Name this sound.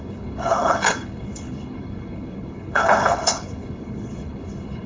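saucepan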